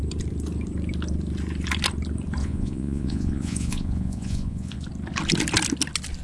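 Water sloshing, splashing and dripping as wet loach traps and the caught pond loaches are handled, with irregular splashes, the strongest a little past the middle. A steady low hum runs underneath.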